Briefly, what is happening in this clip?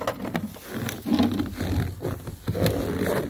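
Footsteps crunching and scraping through packed snow, uneven and continuous, with rustling from the phone being carried.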